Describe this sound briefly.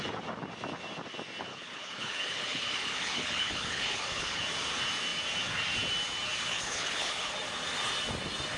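Boeing 757-200's twin jet engines spooling up and running at takeoff thrust on the takeoff roll.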